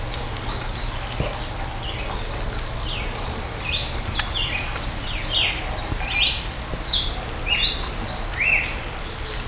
R. da Alegria - Lot. Nova Itaparica, Itaparica - BA, 44460-000, Brasilien - Dawn at Sacatar